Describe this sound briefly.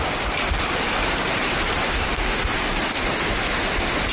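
River water running as a steady hiss, with a few faint low knocks.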